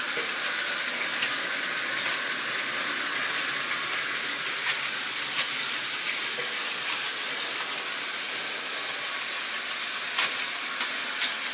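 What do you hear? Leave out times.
Model railway wagons being handled on the track, with a few sharp plastic clicks.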